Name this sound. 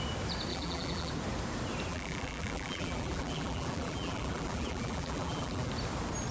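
ambience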